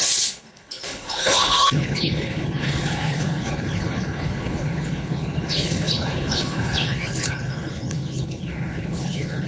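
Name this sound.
spray gun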